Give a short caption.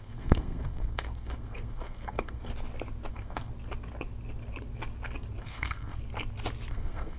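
Close-miked biting and chewing of a grilled chicken flatbread wrap with lettuce: crunchy bites and many small wet mouth clicks and crackles, over a steady low hum.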